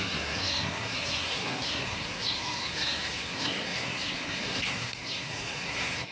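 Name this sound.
bird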